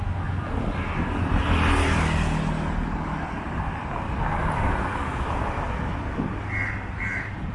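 Motorcycles and cars passing on a town street: a steady engine hum that swells twice, around one and a half and four and a half seconds in, as vehicles go by. Near the end come three short, evenly spaced high calls.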